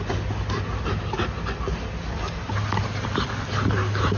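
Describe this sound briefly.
Golden retriever gnawing on a carabao horn chew: irregular scraping clicks of teeth on hard horn, with the dog panting.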